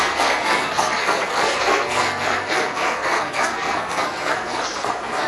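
A room full of people clapping steadily.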